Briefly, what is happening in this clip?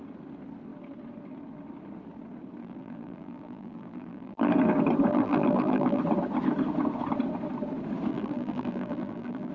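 Cat D6K2 LGP bulldozer's diesel engine running steadily.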